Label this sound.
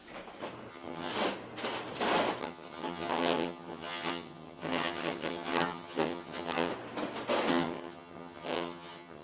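rustling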